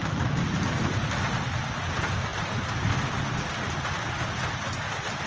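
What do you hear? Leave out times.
Steady rain, with low rolling thunder.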